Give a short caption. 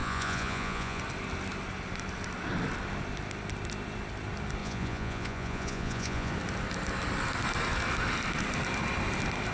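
Motorbike riding on a wet road, heard through an action camera.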